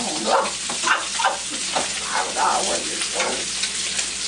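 Food frying in a skillet with a steady sizzle, stirred and turned with a spatula in repeated strokes, about three a second.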